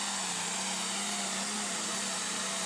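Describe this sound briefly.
International Harvester hot farm pulling tractor's diesel engine running flat out while dragging a weight-transfer sled, its exhaust blaring from the open stack. The engine note holds steady at high revs, wavering slightly in pitch under the load.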